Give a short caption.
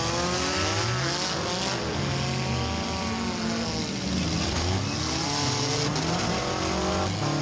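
Four-cylinder demolition derby car engine revving up and down hard, heard from inside the stripped-out car.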